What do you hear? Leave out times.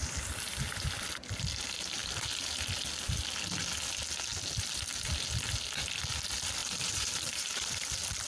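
Marinated chicken pieces sizzling as they shallow-fry in a little oil in a nonstick pan, with a spatula scraping and turning them now and then.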